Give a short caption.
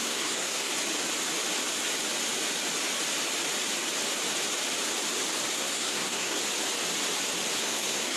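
QSQ-2200 multi-blade stone block cutter's large circular saw blade sawing through a stone block under a water-cooling spray: a steady, loud rushing noise that does not change.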